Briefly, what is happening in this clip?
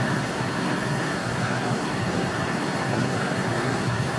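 Steady rush of hot air blowing out of a heater's outlet, with a low fan hum under it.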